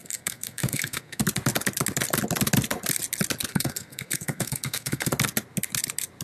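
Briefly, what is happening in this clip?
Fast typing on a computer keyboard: a dense run of key clicks.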